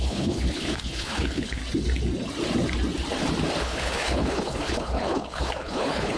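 Thunderstorm rain falling steadily, with many small drop impacts and a low rumble underneath.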